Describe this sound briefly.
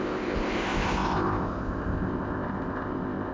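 A vehicle's engine running at a steady pitch, heard from on board, with frequent low thumps and buffeting.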